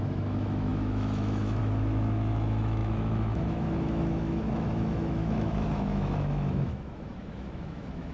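Tiller outboard motor on a small aluminium fishing boat running steadily under way. About seven seconds in it is throttled back and drops in level.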